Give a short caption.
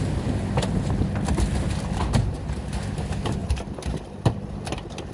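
Small fishing boat's motor running steadily underway, over the rush and slap of choppy water.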